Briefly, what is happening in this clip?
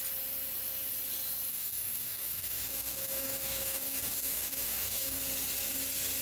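Flow IFB 6012 CNC abrasive waterjet cutting steel plate: a loud, steady hiss from the ultra-high-pressure jet, with steady low tones from the machine underneath.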